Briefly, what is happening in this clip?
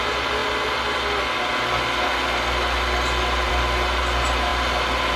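Vertical milling machine running steadily with a low hum.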